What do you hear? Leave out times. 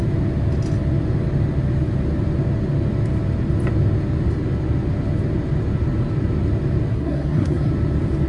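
Steady low rumble of a Boeing 787-8 airliner, with a faint steady hum above it and no rise or fall in level.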